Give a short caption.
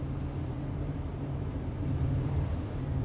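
Steady low drone of the Great Lakes freighter H. Lee White's diesel engines as the ship passes, with faint short high chirps over it.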